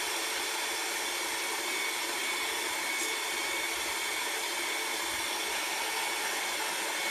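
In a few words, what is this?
hand mixer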